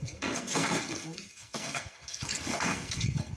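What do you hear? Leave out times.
Steel shovels and hand tools scraping and clattering on concrete and on the steel mould of a cinder block machine as gritty concrete mix is shovelled in, a busy run of irregular scrapes and knocks.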